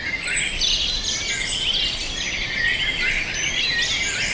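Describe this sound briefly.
Many songbirds singing at once: a dense, continuous chorus of overlapping high chirps.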